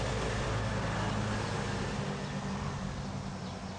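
Railway noise: a train's low, steady engine hum and running noise, fading slightly as the train draws away.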